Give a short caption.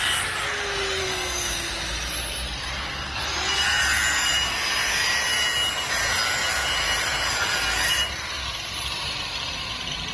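DCA angle grinder with an abrasive disc grinding the inside of a cast-iron brake drum, skimming the braking surface by hand.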